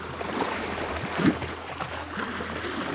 Patmos, Liginou, Griechenland - Meeresstrand, Felsen 01
Patmos, Greece, 31 May